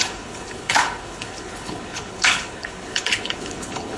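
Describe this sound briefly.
A plastic spoon stirring cubed raw fish in lime juice in a plastic bowl: a scattering of irregular sharp clicks as the spoon knocks against the bowl, over a faint steady background noise.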